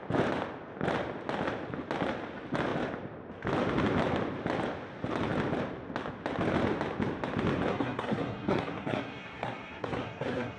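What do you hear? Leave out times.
Fireworks going off without pause: a dense, rapid run of bangs and crackles from shells and rockets bursting overhead.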